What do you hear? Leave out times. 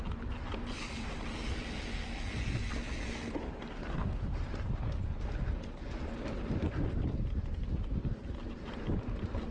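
Wind buffeting the microphone, a steady rumbling noise that rises and falls in gusts.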